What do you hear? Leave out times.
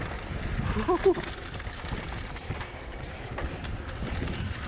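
Wind buffeting the microphone over the rumble and rattle of a mountain bike descending a dirt trail.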